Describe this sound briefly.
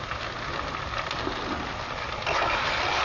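Spice masala frying in oil in a metal kadai with a low steady sizzle.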